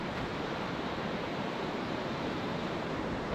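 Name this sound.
river rapids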